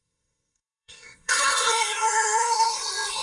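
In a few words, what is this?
scream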